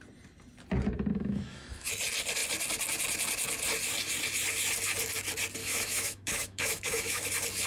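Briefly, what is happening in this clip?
White toothbrush scrubbing a small fibre eyelet board from a tube amp, wet with cleaner: a fast, steady, scratchy brushing.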